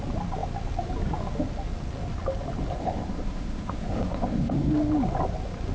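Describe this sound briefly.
Pond water heard through a submerged camera.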